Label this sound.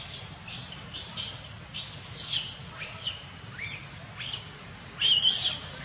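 monkey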